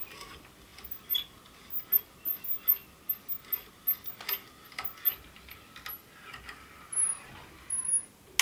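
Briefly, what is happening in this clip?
Hand brace turning an auger bit into a wooden handle clamped in a vise.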